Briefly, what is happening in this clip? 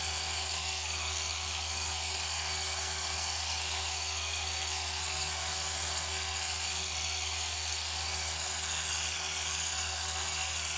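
Rupes BigFoot polisher running steadily with a small foam pad pressed against a plastic tail-light lens, working medium cutting compound: an unbroken motor whine over a low hum, with no pauses or changes in speed.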